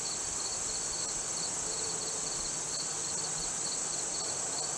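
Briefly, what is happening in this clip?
Insects chorusing: a steady high-pitched drone with a thinner, evenly pulsing chirp just below it.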